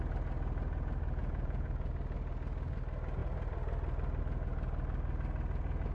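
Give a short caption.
Small red farm tractor's engine running steadily as the tractor drives along, heard up close from on board.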